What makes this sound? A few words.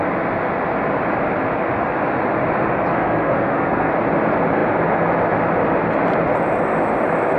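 jet engine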